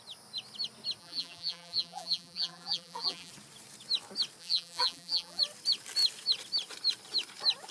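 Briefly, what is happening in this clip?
Young chicks peeping.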